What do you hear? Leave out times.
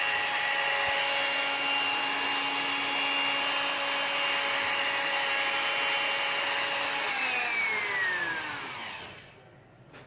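Freshly restored corded electric drill running with no load.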